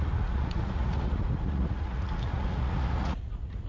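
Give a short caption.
Wind buffeting and road rumble on a bike-mounted camera microphone while riding a road bike at speed, heavy and low.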